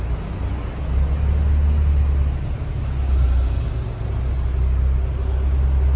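Steady low rumble of passing road traffic, growing louder a little over half a second in.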